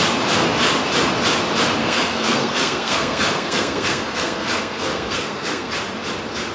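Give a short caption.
Van de Wiele VTR33 carpet weaving loom running.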